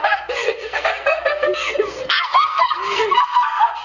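Several teenage girls laughing together, with bits of talk mixed in.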